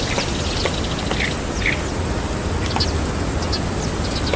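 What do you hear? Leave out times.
Outdoor garden ambience.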